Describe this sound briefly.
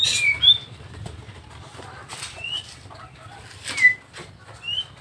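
A Nias white-rumped shama (murai batu) gives scattered sharp clicks and a few short whistled notes as it moves about its cage.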